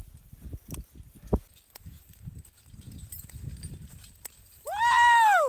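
Ice axes and crampons striking a steep snow and ice slope as a climber moves up: a few separate sharp knocks, the loudest about one and a half seconds in, over a low rumble of movement. Near the end a person gives a long whooping "woo!" that rises and falls in pitch.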